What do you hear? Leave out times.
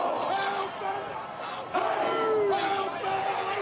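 Chiefs rugby players performing a haka: many men's voices chanting and shouting in unison in loud, held phrases, over crowd noise.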